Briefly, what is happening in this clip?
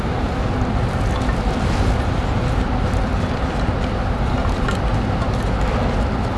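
Steady low machinery hum of a factory floor, with a few faint clicks as the motor cable and connectors are handled.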